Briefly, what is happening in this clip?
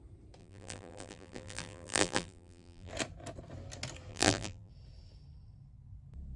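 Front-loading cassette mechanism of a 1985 Hitachi VT-88 VHS Hi-Fi VCR taking in a tape: a series of clicks and clunks.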